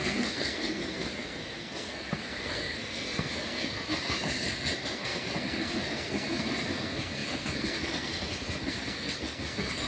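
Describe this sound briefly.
Loaded coal gondola cars of a freight train rolling steadily past: a continuous rumble of steel wheels on rail with a rhythmic clickety-clack as the wheels pass over the rail.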